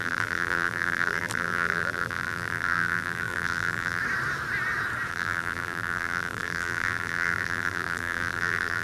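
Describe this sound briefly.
A huge flock of crows cawing overhead, their many calls blending into one dense, unbroken chorus.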